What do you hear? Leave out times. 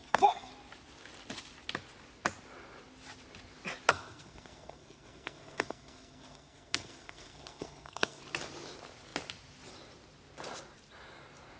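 Scattered, irregular sharp taps and scuffs of bare hands and feet gripping and shifting on a thin tree trunk during a barefoot climb.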